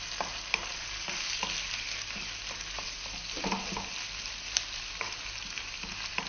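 Thin strips of raw chicken breast sizzling in hot oil with onion, garlic and ginger in a nonstick wok over high heat, while a wooden spoon scrapes and taps against the pan in stirring; the stirring is loudest about three and a half seconds in.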